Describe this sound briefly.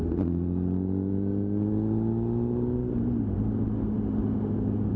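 Motorcycle engine heard from the rider's seat while riding, its pitch climbing and sinking with the throttle and stepping at several gear changes.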